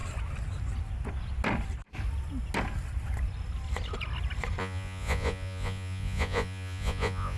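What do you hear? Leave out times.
Kitchen knife chopping on a wooden cutting board: a few sharp, separate chops.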